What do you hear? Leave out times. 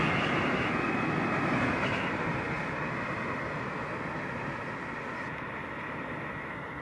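Freight train rolling past on the track and moving away, its running noise fading steadily.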